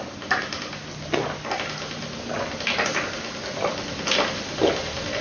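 A person gulping down water straight from a plastic mineral-water bottle: a string of short swallows and bottle clicks, about one or two a second.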